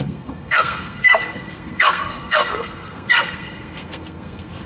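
A dog barking five times in short, high yaps, each dropping in pitch, spaced about half a second to a second apart.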